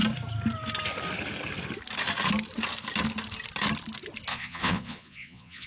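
Cast-iron village hand pump being worked: irregular metallic clanks of the handle and plunger, with water splashing from the spout.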